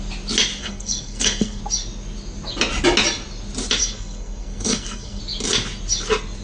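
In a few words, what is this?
utensil on cookware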